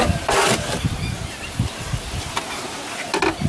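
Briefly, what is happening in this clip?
Wet cement being scraped and pressed onto a board with a trowel and hands, in a few short scrapes and knocks.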